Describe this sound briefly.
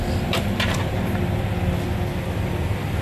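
A steady low mechanical hum with a few faint steady tones, broken by scattered light clicks.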